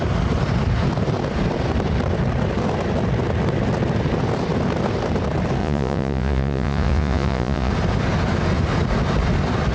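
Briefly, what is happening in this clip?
Loud, steady road and wind noise inside a moving car as it keeps pace alongside a train.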